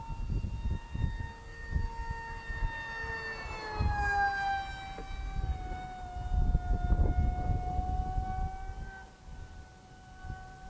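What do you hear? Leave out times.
Steady high whine of a radio-controlled electric model jet's motor and fan in flight. The pitch rises a little.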